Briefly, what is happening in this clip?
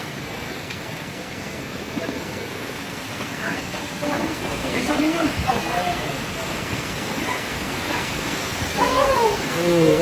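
Steady rush of a waterfall pouring into a plunge pool.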